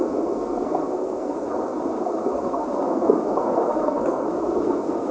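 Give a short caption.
Steady bubbling, gurgling water noise, even throughout with no tune or pitched sound.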